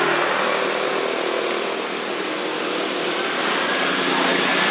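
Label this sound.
vehicle engine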